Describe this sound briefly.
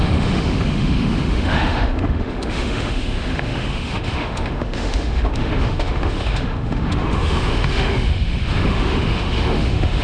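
Wind rushing over the microphone and knobby tyres rumbling on a dirt trail as a Specialized Status 160 mountain bike descends at speed, with the bike rattling and knocking over bumps.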